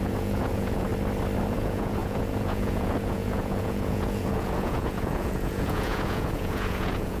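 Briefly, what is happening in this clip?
GY6-engined Honda Ruckus scooter underway at a steady cruise: a steady engine drone under wind rushing over the microphone.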